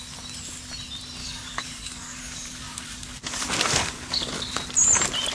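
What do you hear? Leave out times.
Steady low outdoor noise with scattered small bird chirps.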